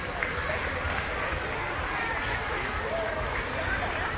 Eversten Holz, Oldenburg - kids marathon starting
hundreds of school kids start running, heard within the forest
(Sony PCM D50, Primo EM172)
Oldenburg, Germany